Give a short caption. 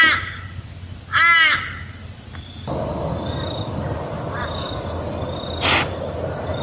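A crow calling: six harsh caws in three pairs.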